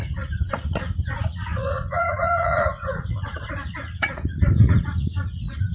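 Cleaver mincing fish on a wooden chopping block, a quick run of knocks and thuds. About one and a half seconds in, a rooster crows once, for over a second.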